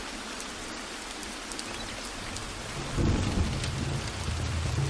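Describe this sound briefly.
Steady heavy rain with rolling thunder.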